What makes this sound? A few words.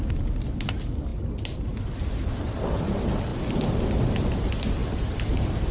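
rain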